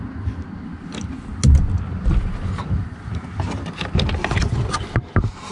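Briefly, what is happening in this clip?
Scattered plastic clicks, taps and rubbing as wiring and electrical connectors are handled and pushed into place at a truck's steering column turn signal switch.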